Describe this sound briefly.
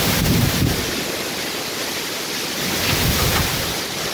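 Hurricane wind and driving rain: a steady rushing hiss.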